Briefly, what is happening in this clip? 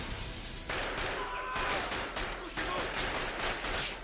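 Handgun shootout in a film soundtrack.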